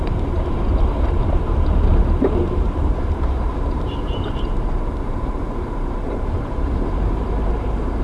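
Steady low rumble of a car's engine and tyres on the road, heard inside the cabin through a dashcam, with a faint steady whine above it.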